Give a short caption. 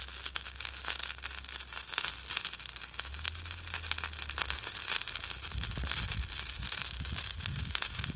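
Small twig fire started with a Fire-Nug fire starter crackling and sizzling on the ice, dense fast crackles throughout.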